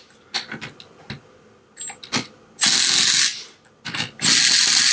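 Cordless impact driver with an 11/16 socket running in two short bursts, about three and four and a half seconds in, the second one longer, as it snugs down the head bolts on a diaphragm pump's aluminium block. Light clicks and knocks come between the bursts.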